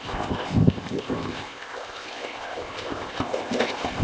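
Wind buffeting the microphone in irregular low gusts, over a steady hiss of moving water.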